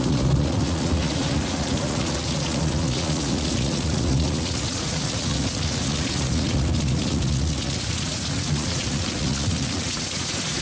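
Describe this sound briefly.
Heavy rain pours steadily.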